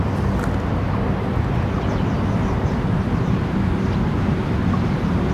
林口社區運動公園 - 疫情下的公園
三級疫情警戒下的公園沒有人群出沒，只有自然環境的聲音。
臺灣